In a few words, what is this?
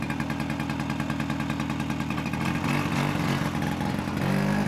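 snowmobile engine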